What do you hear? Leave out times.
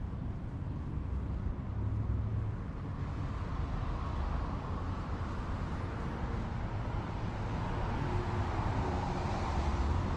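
City street traffic on wet pavement.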